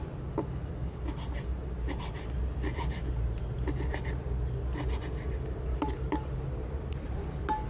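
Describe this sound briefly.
Irregular light clicks and taps, a few sharper ones, over a low steady background hum.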